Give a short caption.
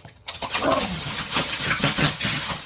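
Plastic air-cushion packaging crinkling and rustling under a small dog's paws as it runs across it, mixed with quick clicks of steps on the tile floor.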